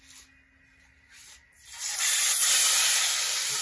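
Chicken wings going into a pot of hot frying oil: a loud, steady sizzle starts suddenly about two seconds in and keeps going.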